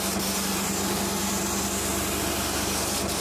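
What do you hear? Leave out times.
Truck-mounted carpet cleaning machine running steadily, with the hiss of hot water spraying from a Mytee 8300EZ two-jet wand and the rush of its vacuum suction as the wand is drawn across carpet.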